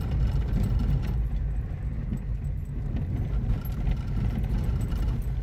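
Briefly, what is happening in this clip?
Car driving along a dirt road, heard from inside the cabin: a steady low rumble of engine and road noise.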